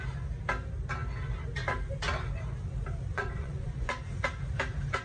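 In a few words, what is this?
spatula on griddle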